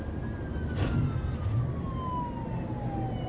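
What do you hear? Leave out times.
Police car siren wailing.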